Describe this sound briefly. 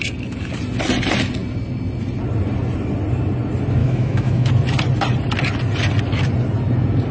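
Steady low hum of a convenience store, with scattered rustles and knocks from packaged food being handled and put into a plastic shopping basket.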